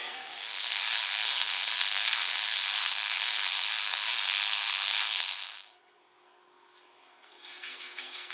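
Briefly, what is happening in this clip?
Wire-feed arc welding steel in four runs.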